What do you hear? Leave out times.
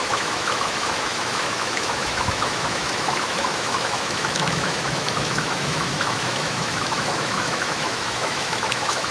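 Steady thunderstorm rain falling, an even hiss with many small drips and spatters.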